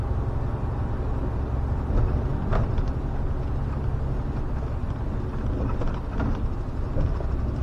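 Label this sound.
bus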